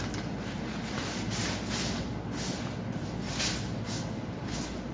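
A wipe rubbed back and forth along a forearm, swishing about twice a second, to clean the skin before tattooing. A steady low hum runs underneath.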